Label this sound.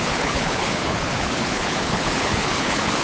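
rushing water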